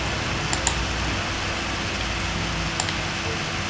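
A few faint computer mouse clicks, two in quick succession just under a second in and one more near three seconds, over a low steady room hum.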